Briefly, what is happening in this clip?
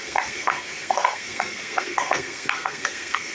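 Bubbles of a silicone pop-it fidget toy being pressed in one after another by fingers.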